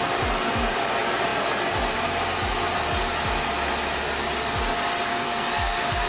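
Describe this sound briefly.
RevAir reverse-air hair dryer running steadily, pulling air and hair into its suction tube with a constant rush and a steady whine, as it dries a section of wet hair.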